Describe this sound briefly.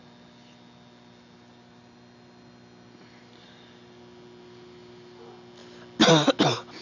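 Steady electrical hum of a microwave oven left running, a low buzz with several steady overtones.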